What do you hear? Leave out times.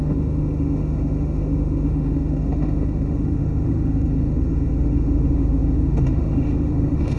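2004 Mercedes C230 Kompressor's supercharged four-cylinder engine idling steadily, heard from inside the cabin, with one faint click late on.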